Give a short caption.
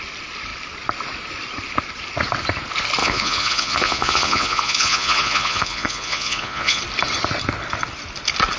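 Small creek water running steadily.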